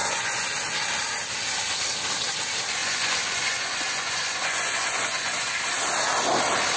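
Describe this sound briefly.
High-pressure washer jet spraying the rear doors and bumper of a box trailer, a steady hiss of water striking the panels.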